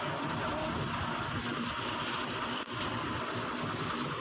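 KSRTC bus engine running, a steady mix of diesel engine and vehicle noise.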